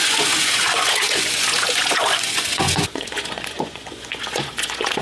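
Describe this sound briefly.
A wooden spoon stirring autumn olive juice in a large stainless steel stockpot.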